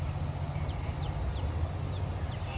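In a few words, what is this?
vehicle engine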